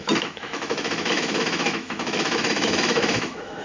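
Hand wheel of a Brown & Sharpe 00 screw machine being cranked by hand, giving a rapid, even run of clicking for about three seconds. Some of the machine's gearing is removed, so the crank does not turn the machine over.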